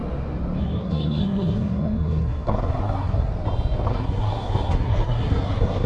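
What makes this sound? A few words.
engine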